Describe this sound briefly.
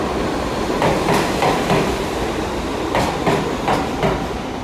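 New York City Subway train arriving and braking along the platform: a steady rolling rumble with groups of wheel clacks over the rail joints that come further apart as it slows.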